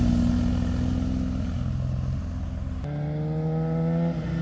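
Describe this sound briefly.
Motorcycles riding past one after another, engines rising and falling in pitch as they accelerate through the bends. The sound changes abruptly several times where one clip cuts to the next.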